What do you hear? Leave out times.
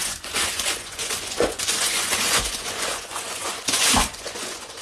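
Packaging of a computer speaker set being unwrapped and handled: crinkling and rustling, with a few sharp clicks or knocks.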